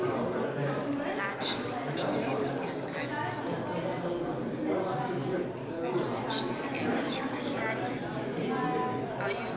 Kulturzentrum bei den Minoriten, Graz - voices
exhibition opening, shifting constellations